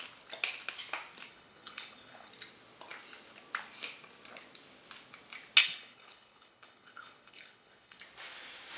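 Someone eating gazpacho: irregular, wet mouth sounds of eating, with one louder sharp click about five and a half seconds in.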